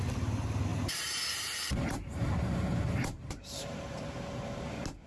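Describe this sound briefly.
Hammer blows on steel at an anvil.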